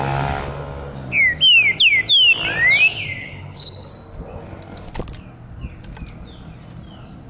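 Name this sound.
songbird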